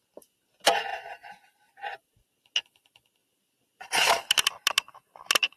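Paper rustling as a picture book's page is turned and the book is handled: a short rustle about a second in, then a run of crackly page and paper handling sounds from about four seconds on.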